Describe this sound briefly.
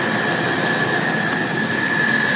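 Level crossing alarm sounder giving a steady high tone while the barriers are down, over a car engine idling at the barrier.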